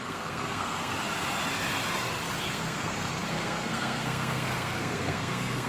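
Steady road traffic noise, with vehicle engines running in the background; it swells slightly over the first couple of seconds.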